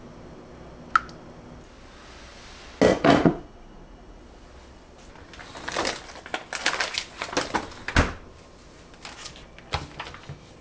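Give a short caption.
Rice being washed by hand in water in a rattan basket inside a glass bowl.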